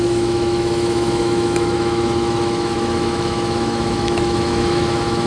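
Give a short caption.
Aluminum can baler's electric motor and hydraulic pump running steadily: a continuous machine hum with a few steady tones over it.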